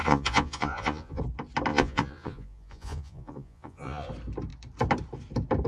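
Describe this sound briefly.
Irregular clicks, taps and rattles of a replacement boot lock latch and its bolts being handled and fitted by hand to the underside of a Volkswagen Passat B8 estate's tailgate.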